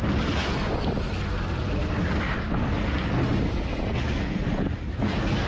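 Roller coaster car rumbling along its steel track, with wind buffeting the microphone.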